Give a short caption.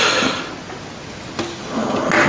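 Small sharp clicks of steel tweezers against a Medeco Biaxial lock cylinder's brass housing and pin as a mushroom driver pin is picked out.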